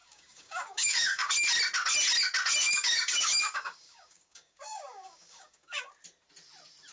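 Black francolin calling: a loud, rapid call lasting about three seconds, starting about half a second in. Softer short calls that fall in pitch come before and after it.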